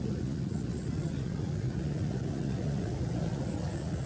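Steady low rumble of outdoor background noise, even throughout, with faint high ticks above it.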